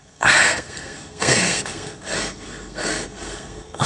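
A man breathing hard and unevenly close to the microphone: a sharp gasp about half a second in, then about four softer breaths roughly a second apart. It is the shaky breathing of someone who says he is trembling with fear.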